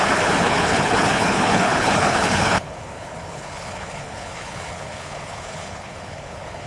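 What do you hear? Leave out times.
New Holland CR8.80 combine harvester running as it cuts and threshes grain: a steady, loud mechanical drone of engine and machinery.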